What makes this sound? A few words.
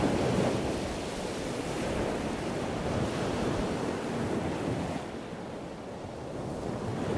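ocean waves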